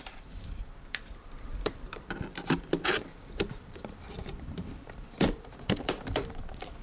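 A RAM stick with a clip-on RGB heat sink being pushed into a motherboard DIMM slot: soft handling rattle, then several sharp clicks about halfway through, the loudest first, as the module seats and the slot's retention latches snap shut.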